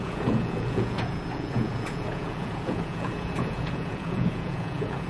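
Small boat under way at low speed: a steady low motor hum under the noise of water and wind.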